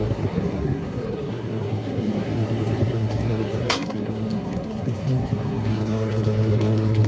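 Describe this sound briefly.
Water sloshing and trickling as a piece of ginger root is rubbed and rinsed by hand in a bucket of water, over a steady low hum.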